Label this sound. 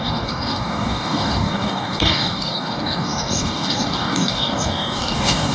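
knock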